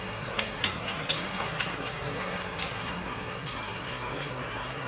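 A person eating noodles with chopsticks from a stainless steel bowl: chewing, with small irregular clicks, over a steady low hum.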